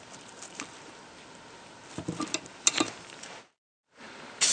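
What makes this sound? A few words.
spray paint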